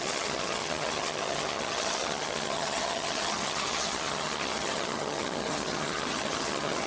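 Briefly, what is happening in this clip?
Narrow-gauge steam locomotive working a train of wagons past.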